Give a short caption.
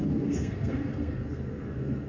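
Jet engine of an F-35B fighter running with a steady low rumble and a rushing hiss.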